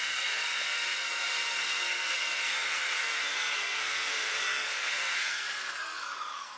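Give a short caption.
A DeWalt orbital sander with an 800-grit disc spins up, runs steadily on the steel hatchet head.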